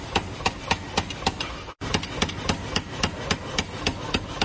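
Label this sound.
power hammer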